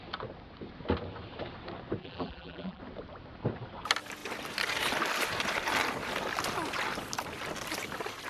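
Water slapping and splashing against the hull of a small boat on choppy sea, with scattered knocks from handling the fishing rod and reel. About three and a half seconds in, the water wash gets louder and brighter.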